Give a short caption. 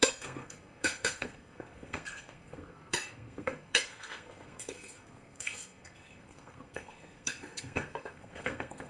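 Metal knives and forks clinking and scraping on ceramic dinner plates as food is cut and eaten.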